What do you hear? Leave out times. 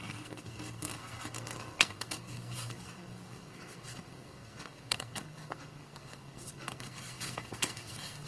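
Square origami paper being folded and creased by hand: soft rustling and crinkling with a few sharp clicks.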